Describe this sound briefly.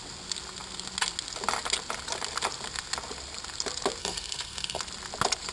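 Eggs frying quietly in an aluminium pan on a small camp stove, with scattered sharp clicks and metal knocks as the pan and a pan gripper are handled.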